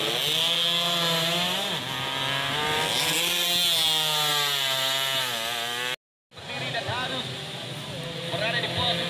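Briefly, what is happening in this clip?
Several two-stroke underbone race motorcycles buzzing at high revs as they pass, their pitch rising and falling with throttle and gear changes.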